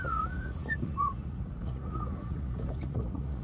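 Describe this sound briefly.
A short run of wavering whistled notes, a dozen or so in quick succession.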